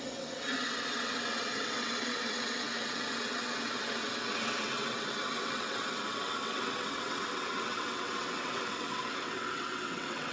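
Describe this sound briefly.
Two-post hydraulic car lift running as the car is let down.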